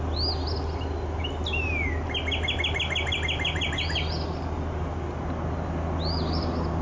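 Songbirds singing outdoors: a few short upswept whistles and, near the middle, one fast trill of about a dozen notes, over a steady low rumble of wind or distant background noise.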